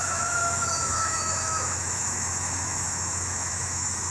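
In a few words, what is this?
rooster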